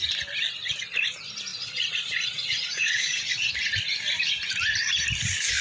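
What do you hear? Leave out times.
Swallows twittering: a dense, continuous chatter of high chirps from many birds at once.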